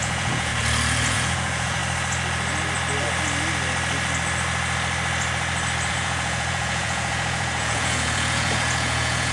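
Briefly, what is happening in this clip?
A vehicle engine idling steadily.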